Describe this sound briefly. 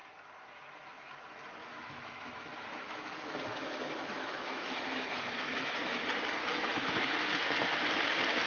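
OO gauge model train, a Hornby Railroad LNER P2 locomotive hauling four teak coaches, running on the track with a steady rattle of wheels on rails.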